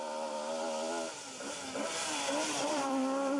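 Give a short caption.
Ford Escort Mk1 rally car's engine working hard on gravel, its pitch rising and falling through gear changes.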